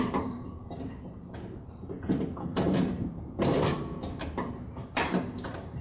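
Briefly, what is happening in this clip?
Hands working a rubber drive belt around a lawn tractor's pulleys: irregular scraping and rubbing strokes.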